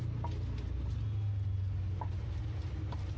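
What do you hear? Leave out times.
Stone pestle (ulekan) grinding and crushing green chilies against a stone mortar (cobek), with scattered small clicks and scrapes, over a steady low rumble that is the loudest sound throughout.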